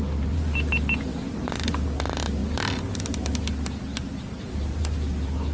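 Rifle scope turret being turned by hand: a run of small, evenly spaced clicks, with rustling handling noise just before. Under it runs a low steady rumble of wind on the microphone, and three short high beeps sound about half a second in.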